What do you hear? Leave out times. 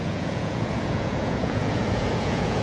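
Small sea waves breaking and washing up over a sandy beach.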